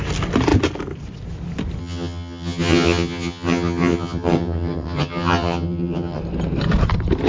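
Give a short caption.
Clear plastic bag of fishing lures being handled and rummaged through: crinkling plastic and many short clicks and rattles of the lures, over a steady low rumble.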